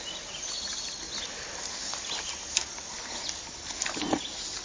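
Pigs feeding at a trough: low grunts and eating noises, with a couple of sharp clicks.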